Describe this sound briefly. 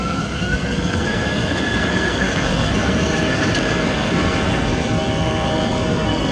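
Airbus A320 jet engines heard from inside the cabin, spooling up.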